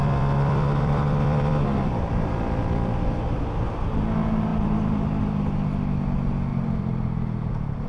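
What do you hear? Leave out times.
Yamaha Jupiter Z underbone motorcycle's single-cylinder four-stroke engine running on the road, its note climbing slowly and steadily as it accelerates.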